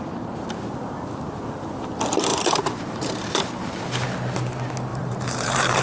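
A few sharp clicks from hands working the controls of a Mamiya RZ67 Pro II medium-format camera on a tripod, about two seconds in and again a second later. A faint steady low hum and a soft rustle follow near the end.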